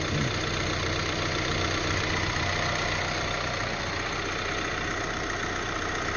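VW Crafter's turbodiesel engine idling steadily, heard from the open engine bay.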